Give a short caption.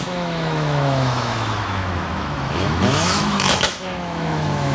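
Performance car engines revving hard and accelerating past one after another, their notes repeatedly rising and falling.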